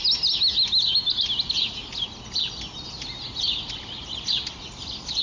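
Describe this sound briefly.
Many small birds chirping steadily in a dense chorus.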